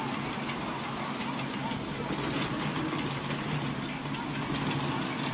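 Amphibious excavator's diesel engine running steadily as the machine crawls through shallow water on its pontoon tracks, with a rapid light clicking over the steady hum.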